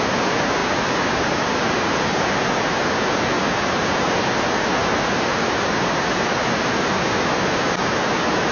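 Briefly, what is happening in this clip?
Mountain stream water rushing over rocks, a loud, steady hiss of moving water close to the microphone.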